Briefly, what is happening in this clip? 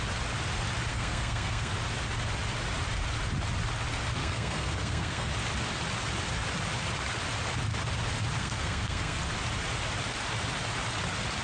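Heavy rain falling steadily on open water and a thatched roof, an even hiss, over a low continuous rumble of thunder.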